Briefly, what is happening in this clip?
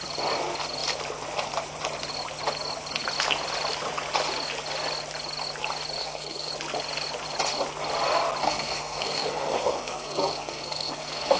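Waterhole ambience with a herd of African elephants drinking: irregular shuffling, sucking and splashing sounds at the water's edge.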